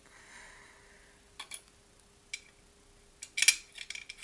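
Small metallic clicks and taps as the safety valve is screwed into the top of a Mamod TE1A toy steam traction engine's boiler, a few scattered at first and a louder cluster about three and a half seconds in. A faint steady hum runs underneath.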